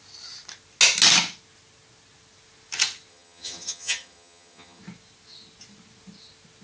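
Metal pastry tubes clinking and knocking on a glass tabletop and against each other as they are picked up and handled, with one louder clatter about one and a half seconds in and lighter knocks after.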